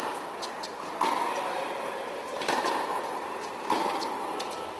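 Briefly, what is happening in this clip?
Tennis balls being struck with rackets in a steady baseline rally on an indoor court.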